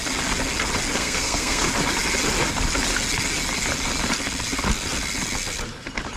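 Mountain bike rolling fast down a dirt singletrack: tyre noise over dirt, roots and twigs, with the chain and frame rattling and clicking. The hiss drops and it gets quieter about five and a half seconds in.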